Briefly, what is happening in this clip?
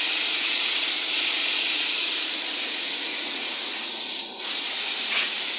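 Gravity-feed paint spray gun spraying a car body panel.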